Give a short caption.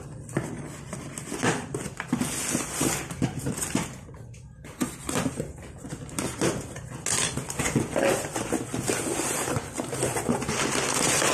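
A cardboard box being cut open by hand: a small blade scraping and slitting the packing tape, with tape tearing and sharp clicks and knocks of cardboard being handled.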